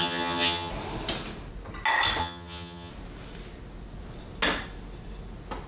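Dishes being taken out of a dishwasher rack: crockery clinking against crockery. The loudest is a sharp, ringing clink about one and a half seconds in, another comes about halfway through, and lighter clinks and clicks follow near the end.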